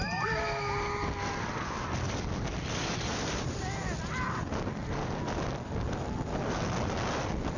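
Roller coaster train rushing along its steel track, with heavy wind buffeting the microphone and the rumble of the wheels. Riders scream in the first second or so and again briefly about four seconds in.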